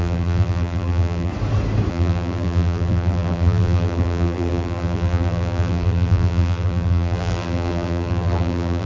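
Freight train of enclosed autorack cars rolling past: a steady low rumble of steel wheels on the rails, with a few brief, faint high squeals.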